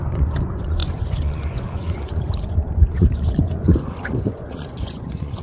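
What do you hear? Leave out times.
Water lapping and splashing against a float tube, with wind buffeting the microphone.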